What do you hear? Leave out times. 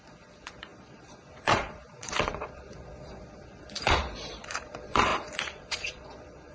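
A galah (rose-breasted cockatoo) knocking and tapping on the hard plastic lid of a closed laptop: irregular sharp knocks, some single and some in quick runs of two or three, about a dozen in all.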